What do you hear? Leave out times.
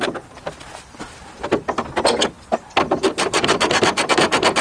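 A ratchet wrench clicking in several quick runs with pauses between them, as the hood's hinge bolts are loosened.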